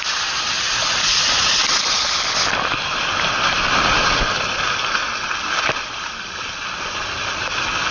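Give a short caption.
Steady hiss of rushing water and air while riding down a water slide.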